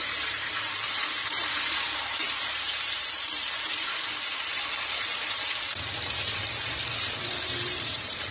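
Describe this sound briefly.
Chicken pieces sizzling steadily as they fry in thick masala in a pan.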